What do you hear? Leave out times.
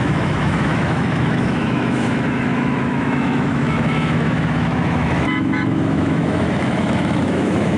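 A procession of motorcycles, big touring bikes and a trike, passing on the highway below with cars among them, their engines running loudly and steadily.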